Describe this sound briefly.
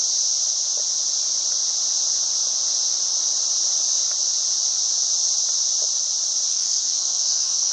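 Steady, unbroken high-pitched drone of an insect chorus, with no pauses or change in level.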